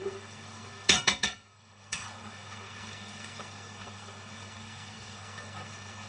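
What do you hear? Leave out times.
Metal spatula stirring minced meat and tomato sauce in a frying pan, scraping and knocking against the pan.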